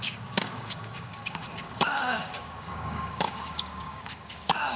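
Tennis ball struck back and forth by racket strings in a baseline rally on a hard court: four sharp pops at an even pace, about 1.4 s apart.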